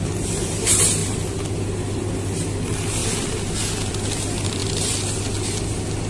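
Supermarket ambience: a steady low machinery hum with a constant rumble underneath. A short hiss comes about half a second in, with fainter hisses later.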